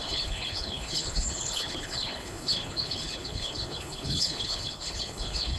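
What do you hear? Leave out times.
Many small birds chirping continuously in the background, faint. Now and then a soft knock, like a spoon against a glass mixing bowl as batter is stirred.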